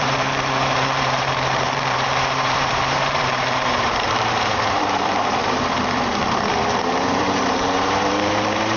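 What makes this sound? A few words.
kart engine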